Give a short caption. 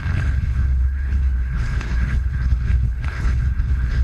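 Snowmobile running along a trail, the engine's pitch rising and falling with the throttle, over a heavy low rumble and a steady high whine.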